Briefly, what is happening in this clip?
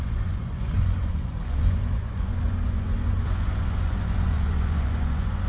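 Heavy diesel vehicle engines running steadily, a Hydra mobile crane's engine among them. The engine sound changes abruptly several times.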